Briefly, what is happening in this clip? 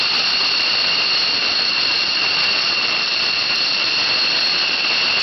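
F-16 Fighting Falcon jet engine running steadily on the ground: a loud, constant rush with a high-pitched whine held at an even pitch.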